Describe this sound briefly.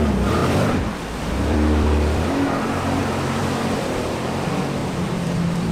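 Personal watercraft engines running hard as two jet skis, one of them a Sea-Doo Spark–based Spark Evo, accelerate across the lake, their pitch rising and falling with the throttle.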